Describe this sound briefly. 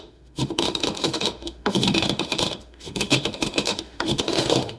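Whole dark-roast coffee beans crushed in a wooden mortar and pestle: a run of separate pounding, crushing strokes.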